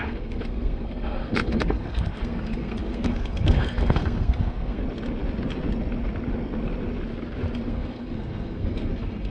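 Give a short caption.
Mountain bike rolling down rocky dirt singletrack: tyres running over dirt and loose rock, with the bike rattling throughout.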